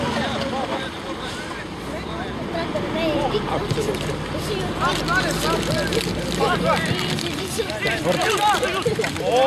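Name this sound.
engine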